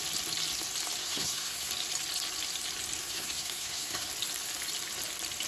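Sliced red onions frying in hot ghee and coconut oil: a steady sizzle with fine crackles.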